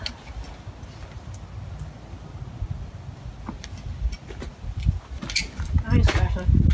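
Low outdoor background rumble with a few faint, scattered clicks, then people talking, muffled, in the last second or two.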